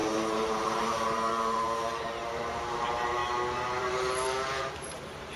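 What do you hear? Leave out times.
A motor vehicle engine passing.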